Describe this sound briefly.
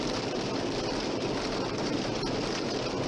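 Car tyres rolling on a gravel road, heard from inside the car: a steady hiss of gravel under the wheels.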